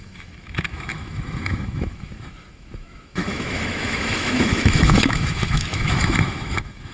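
Plastic kayak hull sliding and scraping over snow while being towed. About halfway through, a louder rush of snow noise starts suddenly. It carries heavy knocks and thumps as the kayak bumps and lurches through the snow, then drops off near the end.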